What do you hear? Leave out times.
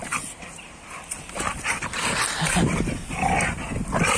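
Two pit bulls play-fighting.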